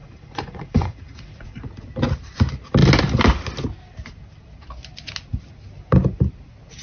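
Crafting supplies handled on a tabletop while a stamp is picked out of its set: scattered light taps and clicks, with a longer rustle of paper or plastic about two and a half seconds in, the loudest part.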